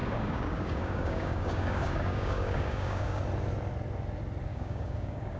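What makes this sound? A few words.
motorcycle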